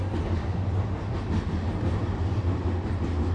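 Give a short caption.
Electric train running on the tracks behind the wall.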